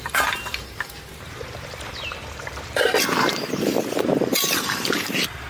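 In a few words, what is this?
ladle stirring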